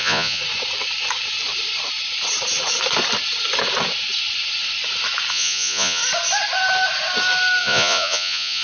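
A rooster crowing once, a single long call of about two seconds that rises in steps at the start, holds, and dips at the end, over faint scattered clicks and rustles.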